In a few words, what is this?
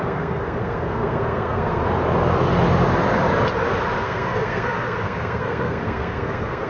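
traffic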